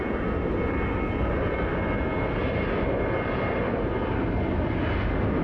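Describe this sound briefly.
Boeing 737 jet engines at takeoff power during the takeoff roll and lift-off.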